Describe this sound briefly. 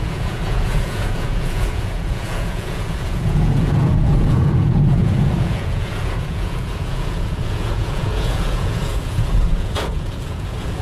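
Heavy downpour on a car moving at speed, heard from inside the cabin: a steady rush of rain on the glass and body mixed with wet road and wind noise.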